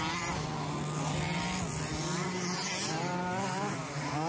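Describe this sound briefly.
Several remote-control 2WD buggies racing on a dirt track, their motors whining in overlapping pitches that rise and fall as the cars accelerate and brake. A steady low hum runs underneath.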